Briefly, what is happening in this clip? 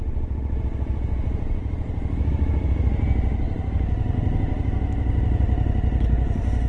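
Suzuki V-Strom 1050XT's V-twin engine running steadily as the motorcycle rides slowly onto the ferry's vehicle deck.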